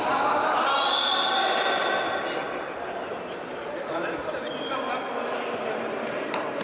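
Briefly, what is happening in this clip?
Indoor football match in a reverberant sports hall: the ball being kicked and bouncing on the wooden floor.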